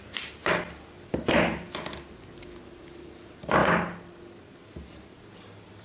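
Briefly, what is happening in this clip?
Pliers clicking and knocking against small plastic and rubber syringe parts, and tools being set down on a hard work surface.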